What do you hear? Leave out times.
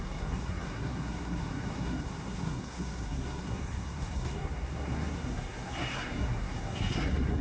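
Vehicle horn honking.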